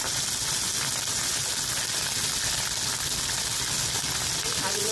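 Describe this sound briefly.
Small mourola fish sizzling steadily as they shallow-fry in hot oil in a steel kadai, with a few light clicks of a metal spatula turning them.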